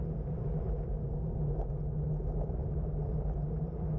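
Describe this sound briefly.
Wind buffeting an action camera's microphone on a fast bicycle descent: a loud, steady low rumble.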